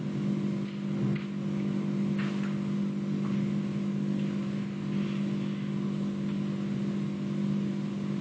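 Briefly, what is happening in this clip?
A steady low hum.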